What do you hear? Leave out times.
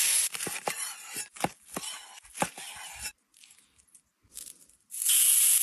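Meat sizzling on a hot stone slab.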